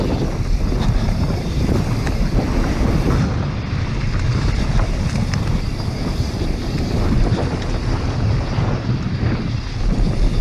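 Wind buffeting an action camera's microphone and tyres rumbling over a dirt trail as a mountain bike descends at speed, with scattered rattling clicks from the bike.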